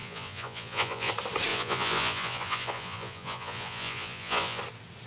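Papers rustling and being handled close to a microphone: irregular crackling and clicks, thickest about two seconds in, with one sharp click near the end.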